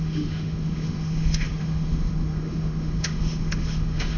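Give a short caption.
A boat motor runs steadily with a low hum, while birds give scattered short, high chirps over it.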